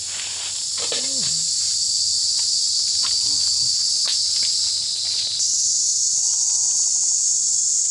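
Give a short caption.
Steady, high-pitched chorus of forest insects.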